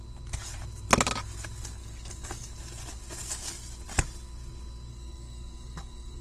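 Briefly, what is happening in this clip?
Hands handling and opening a cardboard hockey card hobby box: scattered clicks and knocks.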